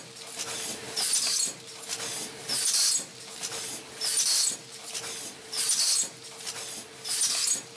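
Automatic pouch packing machine running through its cycle, with a short hiss about every second and a half over a steady hum that stops about a second before the end.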